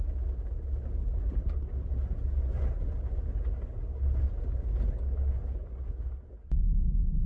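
2021 Ford Bronco Badlands heard from inside the cabin while driving on a gravel trail: steady engine and tyre rumble with road noise and a few knocks from the gravel. Near the end the driving sound cuts off abruptly and a loud, deep boom sets in and keeps rumbling.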